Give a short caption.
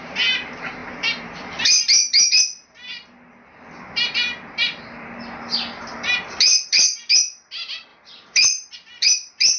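Lovebirds calling: quick runs of sharp, high-pitched chirps and squawks.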